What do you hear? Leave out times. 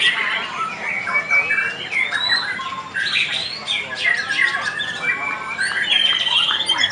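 Several caged white-rumped shamas (murai batu) singing over each other: a dense tangle of loud whistles, trills and chattering notes.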